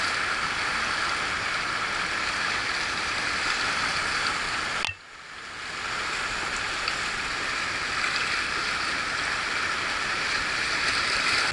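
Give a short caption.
Steady rush of river current flowing around a whitewater kayak.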